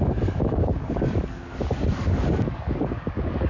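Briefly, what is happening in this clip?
Wind buffeting the camera microphone: an uneven low rumble broken by sudden louder gusts.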